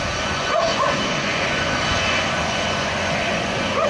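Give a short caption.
Boeing 757-200 jet engines running with a steady whine as the airliner taxis.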